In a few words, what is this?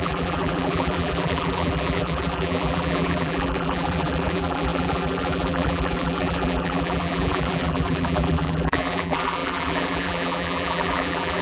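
machine gun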